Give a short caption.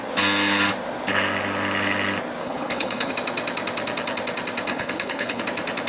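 Stepper motor turning the microscope's focus. First come two short buzzing whines as it runs quickly.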